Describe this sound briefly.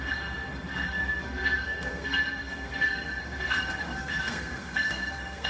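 Amtrak ACS-64 electric locomotive rolling slowly past, its bell ringing in steady, even strokes.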